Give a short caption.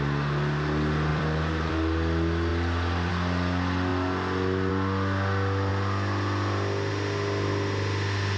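Volkswagen Jetta's engine at full throttle on a chassis dynamometer, its pitch climbing slowly and steadily through one long power run.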